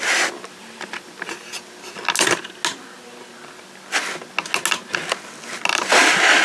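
Handling noise from a plastic-windowed card box: scattered sharp clicks and taps, a pair of them about two and a half seconds in, then a rustling crinkle near the end.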